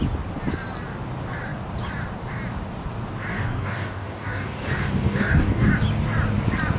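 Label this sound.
crow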